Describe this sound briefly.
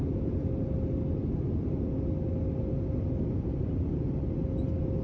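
Steady cabin roar of an Airbus A321neo in its climb after takeoff: engine and airflow noise heard from a window seat over the wing.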